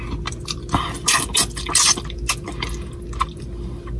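Close-up chewing, lip-smacking and sucking of a person eating curry chicken off the bone by hand, a run of short wet clicks and smacks.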